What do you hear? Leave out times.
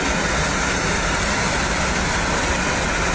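Freight train of covered hopper wagons rolling past, a steady, even noise of wagon wheels running on the rails.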